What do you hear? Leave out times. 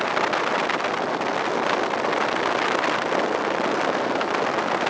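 1940 WACO UPF-7 biplane's seven-cylinder Continental radial engine and propeller running steadily as the plane taxis, heard from the open cockpit as a loud, even engine noise.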